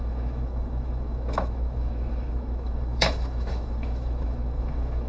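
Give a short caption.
Wooden spatula stirring penne in a metal pot.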